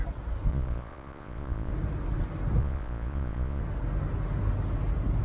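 Steady low rumble of a car driving, heard from inside the cabin: engine and tyre noise on the road, easing briefly about a second in.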